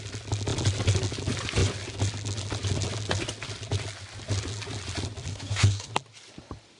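Mountain bike riding over dry fallen leaves: a continuous rush and crackle from the tyres with many sharp clicks and rattles over a low rumble. It stops abruptly about five and a half seconds in.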